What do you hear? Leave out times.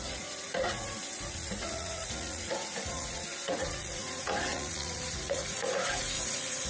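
A steak sizzling steadily as it fries in foaming fat in a pan.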